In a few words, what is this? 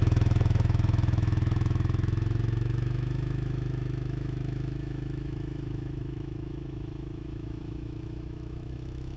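vehicle engine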